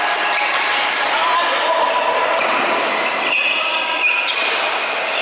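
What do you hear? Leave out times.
Badminton play: rackets striking the shuttlecock in repeated sharp clicks, echoing in a large hall, with players' voices from several courts.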